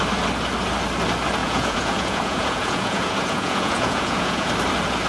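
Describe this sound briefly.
Steady rain falling on wet pavement, with scattered drops ticking.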